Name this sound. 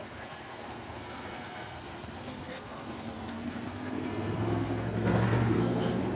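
race car engine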